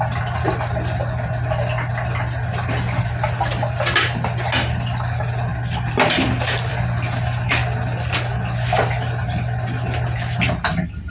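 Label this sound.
water pump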